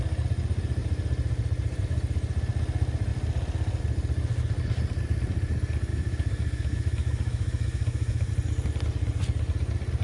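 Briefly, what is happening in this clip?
All-terrain vehicle (quad) engine idling steadily, a constant low rumble.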